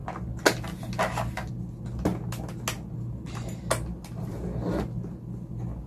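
Scattered sharp clicks and knocks of a vintage camera's plastic body and battery compartment being handled, just loaded with AA batteries, over a steady low hum.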